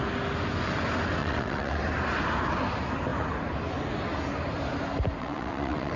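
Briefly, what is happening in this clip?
Steady highway traffic noise: the tyres and engines of a stream of cars and trucks passing below.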